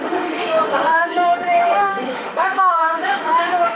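Overlapping voices chattering in a large hall.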